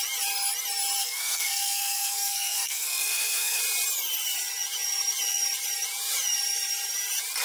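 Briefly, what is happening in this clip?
Table saw with a multimaterial blade ripping a pallet-wood plank lengthwise.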